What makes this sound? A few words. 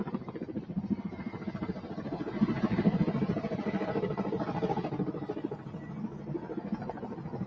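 traffic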